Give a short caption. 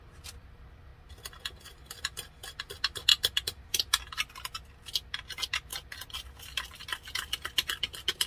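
Fine loose glitter being mixed in a container, a rapid dry rattle of many small ticks.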